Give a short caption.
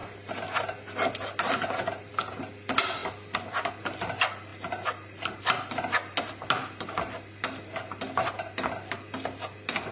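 Wire potato masher pounding boiled potatoes in a saucepan, its metal head knocking and scraping against the pan bottom in quick, uneven strokes.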